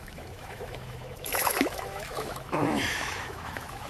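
Small waves lapping against a rocky shore, with scuffing and clothing rustle as someone climbs over the rocks. There are two brief louder bursts of movement about halfway through.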